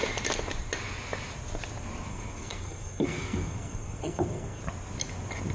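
Scattered light knocks and clicks as a wooden hand-screw clamp and a small block of wood are handled on a workbench.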